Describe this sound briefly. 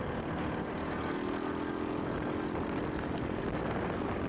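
Off-road dune buggy engines running as the buggies drive along a dirt track, a loud, steady engine noise.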